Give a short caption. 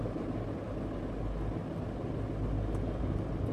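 Steady low whirring background hum with a few faint, scattered clicks from a knife cutting into a whole roasted chicken.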